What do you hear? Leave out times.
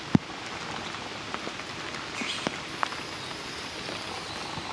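Steady rain falling.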